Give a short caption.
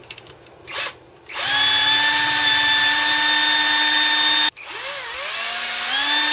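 Black & Decker cordless drill boring into an old phonograph pickup cartridge clamped in a bench vise.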